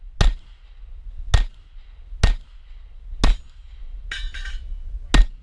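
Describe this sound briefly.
Glock 43 9mm subcompact pistol firing a course of fire.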